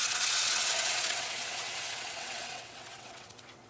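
Crumbly potting medium poured from a plastic cup into the top of a white PVC-pipe strawberry tower, hissing as it runs down inside the pipe. It is loudest for the first second or so, then tapers off over about two seconds as the flow dies away.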